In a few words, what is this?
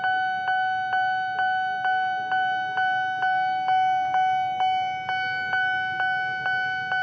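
crossing bell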